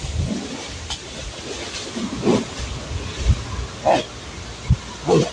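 A man in cold creek water of about 10 °C letting out a series of short grunts and gasps, roughly a second apart, the loudest near the end.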